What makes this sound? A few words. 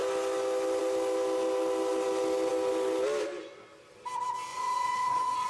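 steam locomotive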